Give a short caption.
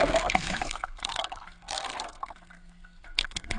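Sea water splashing and gurgling around a camera as it is dipped in and out of the surface, in irregular surges.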